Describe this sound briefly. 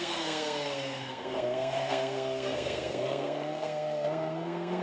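Lancia 037 rally car's supercharged four-cylinder engine pulling hard up through the gears, its pitch falling at each shift and climbing again.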